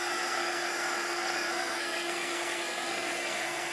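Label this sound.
heat gun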